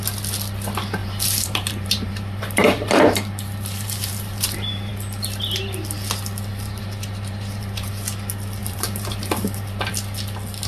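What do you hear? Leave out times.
Metal pieces clinking and knocking against each other now and then over a steady low hum.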